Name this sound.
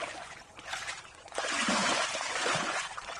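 footsteps in water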